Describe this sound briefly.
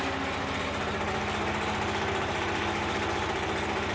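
Compost shredder running with nothing fed in, its rotor driven by V-belts from an electric motor: a steady mechanical whir with a hum.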